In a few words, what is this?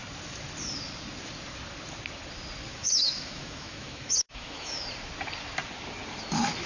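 bird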